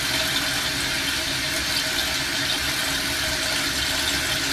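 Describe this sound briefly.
A steady rushing noise with a faint low hum underneath and a few light ticks.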